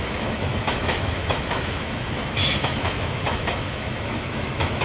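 Steady low hiss and hum with short sharp clicks at uneven intervals, often two in quick succession.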